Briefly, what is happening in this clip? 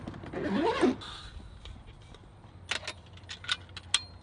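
Camping gear being packed away by hand.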